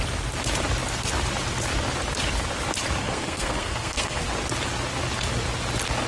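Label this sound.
rain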